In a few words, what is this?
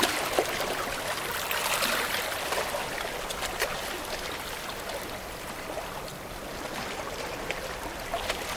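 sea waves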